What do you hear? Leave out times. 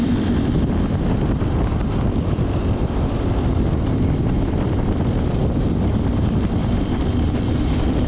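Racing go-kart engine running hard, heard from on board the kart, its pitch rising and falling as the kart accelerates and slows around the track.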